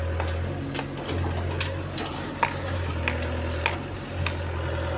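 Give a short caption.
Caterpillar tracked excavator's diesel engine running steadily, its note stepping up and down as the hydraulics take and release load. Scattered sharp knocks and clanks sound over it.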